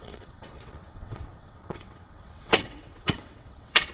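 A motorcycle seat being set onto a Honda Rebel 1100 and pressed into its mounts, with three sharp knocks in the second half as it seats against the frame.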